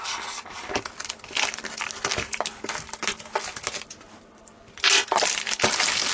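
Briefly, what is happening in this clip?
Plastic mailing bag crinkling and rustling as it is handled and slid off a cardboard box, with scattered small clicks.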